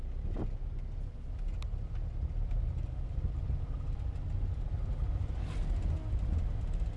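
Steady low rumble of a 1984 Daihatsu Hijet 1000's engine and road noise, heard inside the cab while driving.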